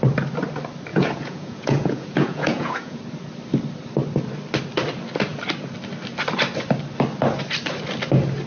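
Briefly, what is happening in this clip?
A toco toucan scrambling and flopping about inside a fabric sewing box: irregular light knocks, taps and scratches, coming in quick clusters with short pauses between.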